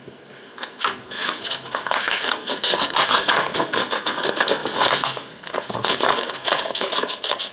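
Spring-loaded scissors of a Leatherman Juice CS4 multitool snipping through a sheet of paper in a quick run of short snips, with a brief pause about five seconds in.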